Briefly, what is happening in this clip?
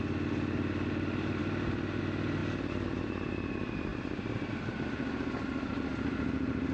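Triumph Scrambler 1200 XC's 1200 cc parallel-twin engine running while the motorcycle is ridden, its note rising and falling gently several times as the throttle opens and closes.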